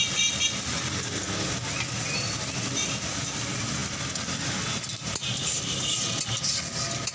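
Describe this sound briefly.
Busy street noise: a steady rumble of traffic and engines, with voices in the background.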